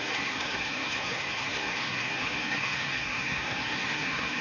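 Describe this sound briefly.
Electric mini food chopper's motor running steadily under load as it purées a wet marinade of onion, garlic and herbs.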